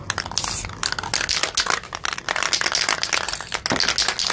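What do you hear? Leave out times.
Aerosol spray-paint can spraying in many short, quick bursts.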